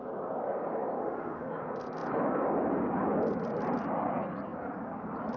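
Jet noise from an F/A-18C Hornet's twin General Electric F404 turbofans as it maneuvers overhead. The noise swells about two seconds in and eases toward the end, with a few faint, sharp clicks.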